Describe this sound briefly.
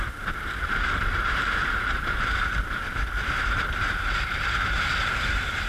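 Gusty wind buffeting the camera microphone in a rumbling, uneven roar, with a fainter steady whine running underneath.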